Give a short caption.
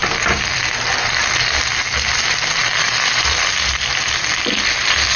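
Eggplant omelettes (tortang talong) frying in shallow oil in a nonstick pan: a steady sizzle with a few sharp crackles now and then.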